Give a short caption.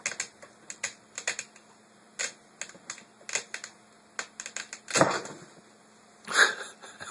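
A cat shifting about inside a cardboard storage box: irregular clicks and scratches of claws and cardboard.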